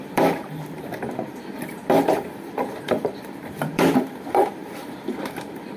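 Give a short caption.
Water-filled Bisleri plastic bottle being flipped and landing on the floor again and again.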